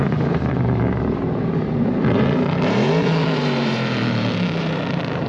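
A car engine running, revved once about halfway through, its pitch climbing and falling back, with a loud exhaust rasp during the rev.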